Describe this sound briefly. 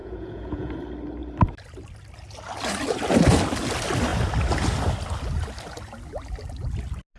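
Water noise from underwater footage: a low rumble.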